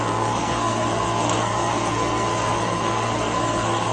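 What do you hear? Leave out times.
Steady hum and hiss of a running machine in a small room, with a constant high whine; nothing starts or stops.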